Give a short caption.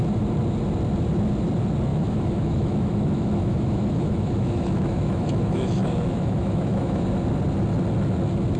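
Steady cabin noise of a Boeing 777-300ER on final approach, heard from inside over the wing: its GE90 engines and the airflow over the extended flaps make a constant loud rushing noise with a low hum.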